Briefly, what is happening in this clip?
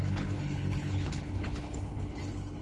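A hand squeezing and mixing soft, oily dough of butter, eggs and oil in a glazed clay bowl: quiet wet squelching with a few sharp clicks.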